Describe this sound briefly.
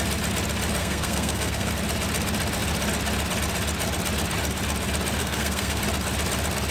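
Stinson L-1's Lycoming R-680 nine-cylinder radial engine running steadily on a freshly fitted, overhauled magneto.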